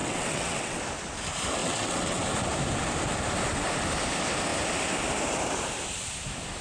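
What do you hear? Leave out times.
Sea waves washing onto the shore in slow swells that rise and fall.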